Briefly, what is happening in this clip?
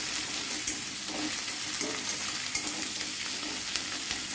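Sliced onions frying in hot oil in a metal kadai: a steady sizzle, with a metal spatula repeatedly scraping and stirring them against the pan.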